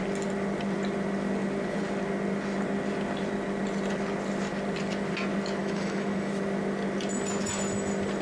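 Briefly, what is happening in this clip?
Close-up chewing and wet, squishy mouth sounds of someone eating, with a few faint clicks of a metal fork against a styrofoam food container. A steady low hum runs underneath.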